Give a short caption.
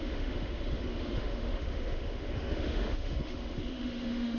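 Rolling noise of an e-mountain bike being ridden: tyre rumble and wind buffeting the camera microphone, with a steady low hum and scattered small clicks.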